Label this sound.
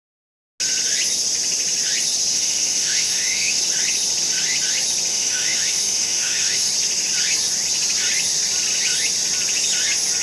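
insects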